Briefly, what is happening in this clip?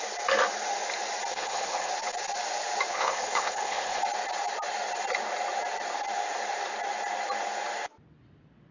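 Food sizzling in oil in a pot as it is stirred.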